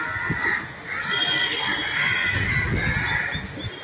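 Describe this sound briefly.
Crows cawing repeatedly.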